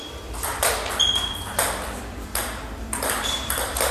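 Table tennis rally: a celluloid ball hit by rubber-faced paddles and bouncing on the table, with sharp clicks about a second apart, some with a short high ring. A steady low hum runs underneath.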